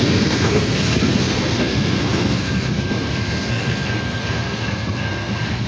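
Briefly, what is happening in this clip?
Norfolk Southern manifest freight train's tank cars and covered hoppers rolling past close by, steel wheels running on the rails.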